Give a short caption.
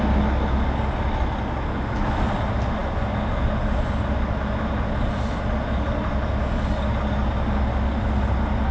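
Steady low rumble of a running vehicle, with a constant low engine hum and no sudden changes.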